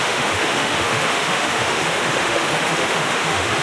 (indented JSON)
{
  "title": "velbert neviges, schloss hardenberg, bach",
  "description": "kleiner bachfall, mittags\nsoundmap nrw: social ambiences/ listen to the people - in & outdoor nearfield recordings",
  "latitude": "51.32",
  "longitude": "7.08",
  "altitude": "151",
  "timezone": "GMT+1"
}